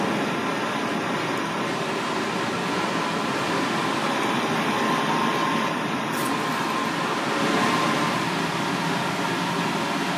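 Steady running noise of commercial kitchen equipment, with a faint constant hum; a brief click about six and a half seconds in.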